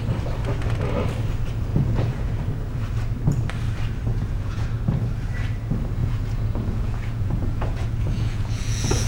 walk, wooden floor and sonic scape at Museen Dahlem, "Probebühne 1", sounds of paper, small talks
19 May 2013, 16:04